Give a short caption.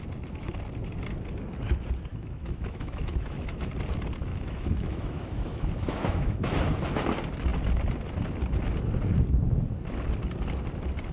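Haibike AllMtn 3 electric mountain bike running fast downhill on a dirt trail, its tyres rumbling and rattling over the ground, with steady wind buffeting the camera microphone.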